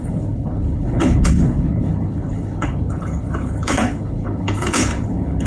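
Sharp plastic clicks and clacks from the cassette door of a Polytron radio cassette player being opened and handled by hand, about eight clicks in all, the loudest a little after a second in, at four seconds and at five seconds.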